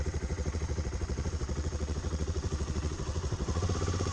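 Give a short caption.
Motorcycle engine running with an even, pulsing exhaust note.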